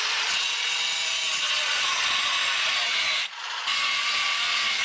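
Ryobi angle grinder cutting through 1/8-inch steel flat bar, a loud steady grinding screech. The sound drops off briefly about three and a half seconds in, then the cutting resumes.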